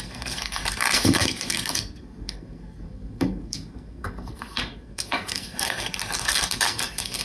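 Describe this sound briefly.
Small plastic bags of diamond-painting drills crinkling as they are handled and opened, in irregular bursts with a few sharp clicks in between.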